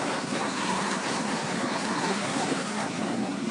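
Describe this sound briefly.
Motorcycle on the move over a rough gravel track: steady engine and road noise with wind rushing over the microphone.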